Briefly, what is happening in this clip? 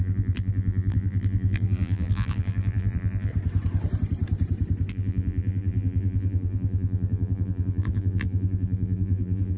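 An engine idling steadily: a low, even rumble with a fast regular pulse, with a few faint sharp clicks over it.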